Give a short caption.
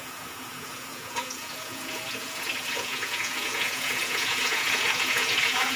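Sliced onions frying in hot oil in a pot.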